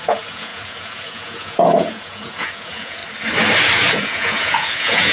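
A wooden spatula stirring and scraping cluster beans and ground peanut powder around a kadai, in two spells in the second half. A single sharp clack about one and a half seconds in is the loudest sound.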